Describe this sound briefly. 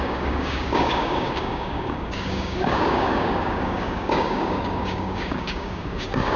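Tennis ball struck back and forth by rackets in a rally on a clay court.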